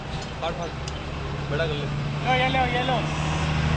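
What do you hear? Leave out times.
Workshop sounds around an engine block being assembled.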